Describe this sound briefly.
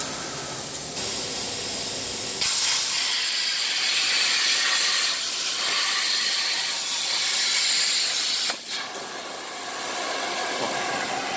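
CNC plasma cutter torch cutting mild steel plate: a loud, steady hiss of the plasma arc and its air jet.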